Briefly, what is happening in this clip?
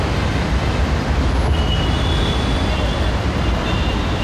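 Steady city road traffic, a low rumble of passing cars and vans, with a few faint high tones now and then.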